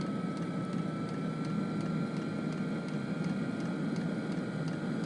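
Webasto Thermo Top water heater burning at its fast-burn rate: a steady thundering combustion roar, with the combustion-air fan's thin whine creeping slightly up in pitch and faint regular ticking from the dosing fuel pump.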